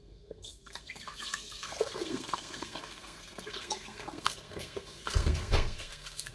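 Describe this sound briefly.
Raw rice being washed by hand in a plastic bowl of water.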